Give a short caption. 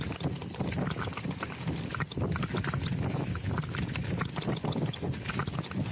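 Downhill mountain bike rattling over a rocky trail: a rapid, irregular clatter of knocks from the tyres, suspension and chain over a steady low rumble.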